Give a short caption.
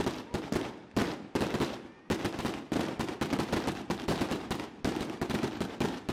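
Aerial fireworks display.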